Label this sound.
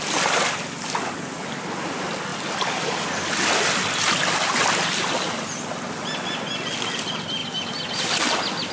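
waves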